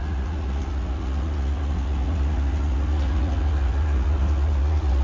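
Steady, low-pitched machine hum, slowly growing louder.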